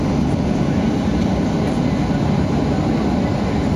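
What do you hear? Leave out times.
Cabin noise of a Boeing 737-800 taxiing: a steady low rumble of its CFM56 engines at taxi power and the wheels rolling on the taxiway.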